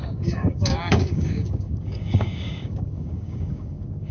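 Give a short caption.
Boat engine idling with a steady low rumble.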